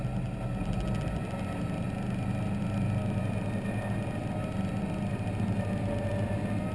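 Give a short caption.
Polaris RZR XP engine idling steadily, with a higher wavering whine over it, as its winch pulls a stuck Polaris Ranger out of a mud hole.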